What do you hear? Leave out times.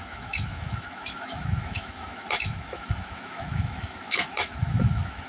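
Close-miked eating sounds.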